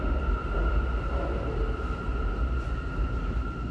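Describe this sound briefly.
New York City subway train in an underground station: a continuous low rumble with a faint wavering whine.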